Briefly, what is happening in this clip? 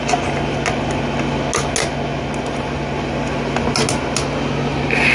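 Sharp plastic clicks and handling noises as a DVD case and disc are handled and the disc is loaded into a portable DVD player, over a steady low hum.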